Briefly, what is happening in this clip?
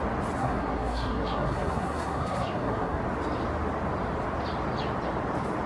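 Brown kiwi foraging in dry leaf litter.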